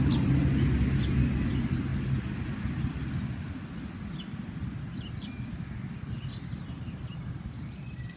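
Outdoor ambience of small birds giving scattered short, high chirps over a low steady rumble, fading out gradually toward the end.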